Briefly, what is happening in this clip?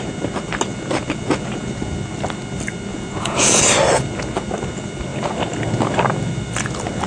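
Close-miked wet chewing and mouth clicks from eating Hakka noodles.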